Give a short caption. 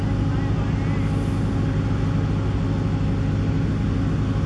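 A steady engine-like drone holding one fixed pitch, unchanging in level throughout.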